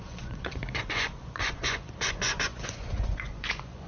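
Yellow felt-tip highlighter drawn across paper to mark a line of text: a series of short, faint scratchy strokes.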